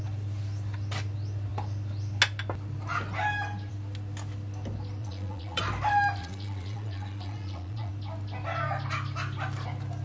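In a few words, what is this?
rooster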